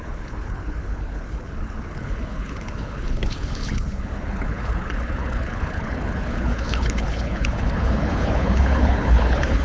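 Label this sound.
traffic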